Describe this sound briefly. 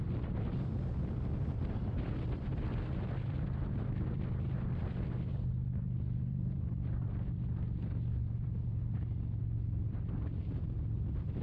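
Motorcycle engine running at a steady cruising pace under heavy wind rush on the microphone.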